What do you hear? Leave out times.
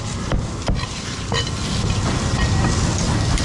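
Heavy steel meat cleaver chopping grilled pork on a thick wooden chopping block.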